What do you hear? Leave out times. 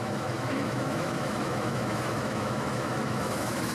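Mitsubishi machine-room-less (MRL) lift car travelling upward: a steady low hum with an even hiss as the car runs through the shaft, with a few faint ticks.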